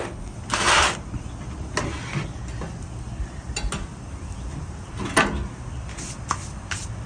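Scattered sharp clicks and light knocks of cooking utensils being handled at a griddle, with a brief rushing noise about a second in, over a faint steady background hiss.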